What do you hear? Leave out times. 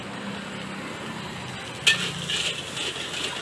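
Long metal spatula clinking and scraping against a steel wok while veg Manchurian is stir-fried.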